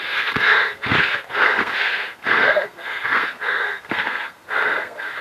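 Footsteps crunching in snow, about two steps a second at a steady walking pace, quiet.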